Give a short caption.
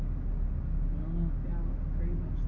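Car engine idling with the vehicle at a standstill: a steady low hum heard from inside the cabin.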